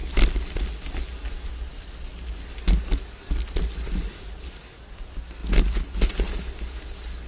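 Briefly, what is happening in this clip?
Hardtail mountain bike rattling down rocky singletrack.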